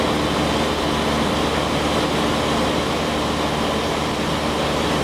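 Steady engine and propeller drone of a light single-engine Piper Tri-Pacer in cruise, heard from inside its cabin: a loud, even hum with no change in pitch.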